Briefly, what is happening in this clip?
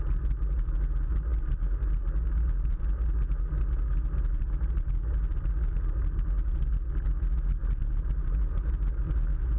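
Steady low wind rumble on the microphone of a camera riding along on a moving bicycle.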